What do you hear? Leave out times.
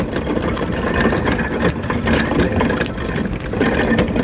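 Empty metal platform hand trolley rolling over rough asphalt, its hard wheels rumbling and the frame and loose box on it rattling steadily.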